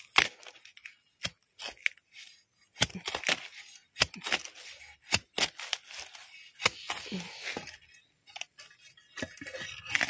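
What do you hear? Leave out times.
Long-handled metal digging spade jabbed again and again into the base of a bamboo shoot to cut it free: irregular sharp cracks, chops and crunches, some with a brief scrape.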